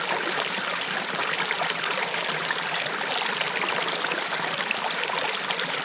hoscheid, small stream schlänner
The sound of the small stream Schlänner, recorded in early spring while walking the Hoscheid Klangwanderweg - sentier sonore. A sign on the way asks you here to listen to the sound of the water.
Hoscheid, Kleiner Fluss Schlänner
Das Geräusch von dem kleinen Fluss Schlänner, aufgenommen im frühen Frühjahr beim Ablaufen des Klangwanderwegs von Hoscheid. Ein Zeichen auf dem Weg fordert dich hier auf, dem Geräusch des Wassers zu lauschen.
Hoscheid, petit ruisseau Schlänner
Le son du petit ruisseau nommé Schlänner, enregistré au début du printemps en promenade sur le Sentier Sonore de Hoscheid. Un panneau sur le bord du chemin vous appelle à écouter le son de l’eau.
Projekt - Klangraum Our - topographic field recordings, sound art objects and social ambiences
Hoscheid, Luxembourg